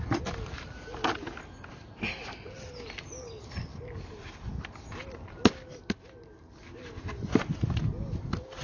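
Compost mix tipping out of a plastic tub into a wheelbarrow, with scattered knocks as the tub is tapped against the barrow, the sharpest about five and a half seconds in, and gloved hands working the mix near the end. Behind it a bird repeats a short low call about twice a second.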